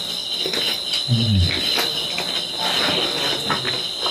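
Mouth sounds of a man eating pork with his fingers: soft wet chewing and smacking clicks, with a short low hum from his throat about one and a half seconds in. Crickets chirp steadily behind.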